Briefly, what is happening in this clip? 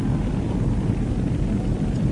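Steady low rumbling outdoor ambience.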